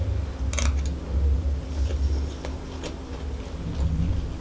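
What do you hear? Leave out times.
A person chewing and biting mouthfuls of chicken fried rice, with scattered sharp clicks from a metal spoon scooping the rice, over a steady low hum.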